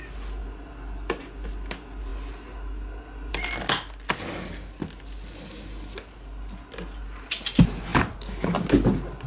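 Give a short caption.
Cat meowing.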